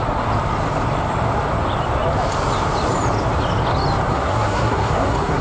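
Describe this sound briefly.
Distant diesel locomotive running as it approaches, heard as a low steady rumble under an even noise haze.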